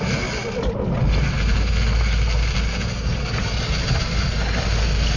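Boat engine running under throttle, a steady low rumble that comes up about half a second in, over a loud rush of water and wind.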